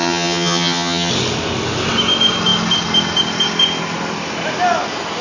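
Street traffic: a motorcycle passing close by with its engine running, over road noise from other vehicles. A thin, steady high tone sounds for about a second and a half in the middle.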